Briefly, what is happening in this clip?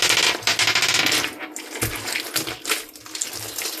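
Crunchy slime packed with beads and foam balls being kneaded and pressed by hand.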